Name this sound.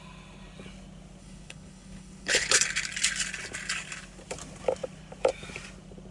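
handling noise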